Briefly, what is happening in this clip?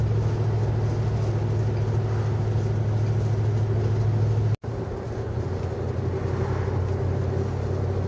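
1978 GMC Suburban's stock 350 V8 with dual glasspack mufflers running while the truck is driven, a steady low exhaust drone.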